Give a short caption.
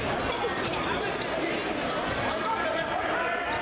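A basketball dribbling on a hardwood gym floor during a game, with spectators' voices carrying through the large, echoing hall.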